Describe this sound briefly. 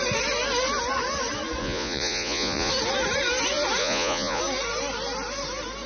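Several 1/8-scale nitro RC buggies racing, their small two-stroke glow engines revving up and down in quick, overlapping whines.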